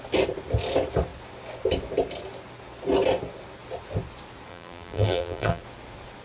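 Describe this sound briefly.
Socket ratchet clicking in short runs while the T55 Torx bolts holding a Corvette C6 rear wheel bearing assembly to its hub are backed out. A few sharper knocks come through.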